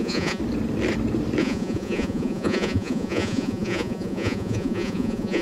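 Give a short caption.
Chewing raw green bell pepper: a string of faint, irregular crunches as the crisp pepper is bitten and chewed.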